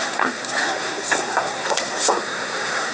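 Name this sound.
rock climber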